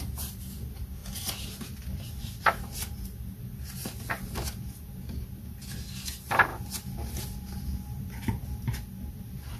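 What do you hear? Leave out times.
Paper pages of a colouring book being turned and pressed flat by hand: soft rustles and swishes of paper.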